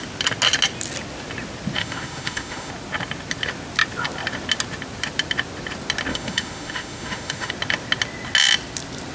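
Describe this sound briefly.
Small metallic clicks and taps from hands loosening the bolts on a sealed, vented metal well cap.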